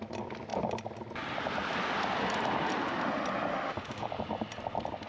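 20-inch folding minivelo rattling and clicking over rough, broken pavement. A loud rushing noise swells in about a second in and fades about three and a half seconds in.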